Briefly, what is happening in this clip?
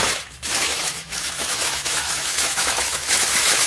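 Plastic shirt wrapping and tissue paper rustling and crinkling as they are handled.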